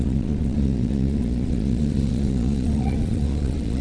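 A steady low rumble with a constant low hum running through it.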